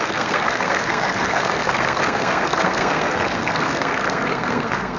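Audience applauding, a dense steady clapping that dies down a little near the end.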